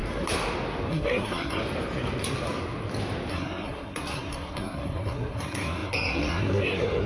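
Badminton rackets striking a shuttlecock during a rally: sharp pings about every two seconds, sounding in a large hall, over a murmur of voices.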